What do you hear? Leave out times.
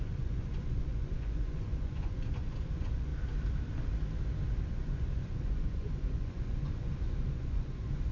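Steady low drone of running machinery in a ship's machinery space.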